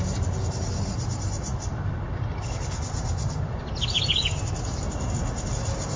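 A steady, high, fast-pulsing insect trill that breaks off briefly a few times. About four seconds in comes a quick run of a few high bird chirps, the loudest moment.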